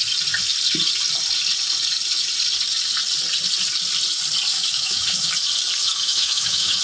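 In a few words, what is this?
cooking pot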